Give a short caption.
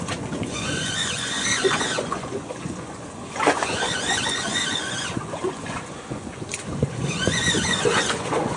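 Seawater lapping and splashing against the hull of a small fishing boat.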